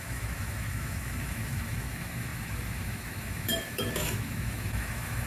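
Pork cubes and string beans simmering in a shallow pan of water with a soft, steady sizzle. A little past halfway, a quick run of three sharp clinks from the utensil on the pan.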